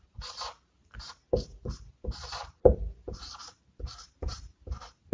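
Marker pen writing on a whiteboard: a quick run of short strokes as characters are written, with a few firmer taps of the tip.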